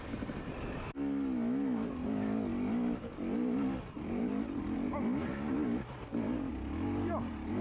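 KTM enduro dirt bike engine running under load, its revs rising and falling again and again as the rider works the throttle up a steep, loose rocky climb. There is a brief break in the sound about a second in.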